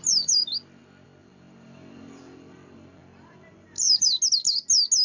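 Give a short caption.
Caged white-eye (pleci) singing two loud bursts of rapid, high, falling chirpy notes.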